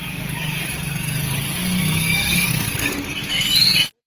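Street traffic: the running engines of passing vehicles over a general outdoor din, growing louder and cutting off abruptly at the end.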